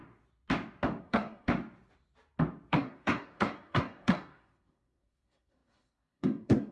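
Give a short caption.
Mallet knocking an IKEA Kallax shelf panel down onto its wooden dowels.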